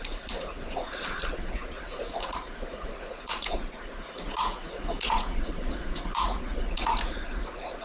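Computer mouse button clicking: sharp single clicks at uneven intervals, about one a second, fairly quiet.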